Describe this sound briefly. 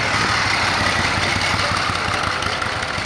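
Cars driving past slowly in city traffic.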